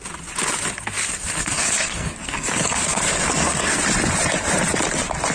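Brown paper bag crinkling and rustling loudly as it is handled and opened to take a bird out, full of sharp crackles.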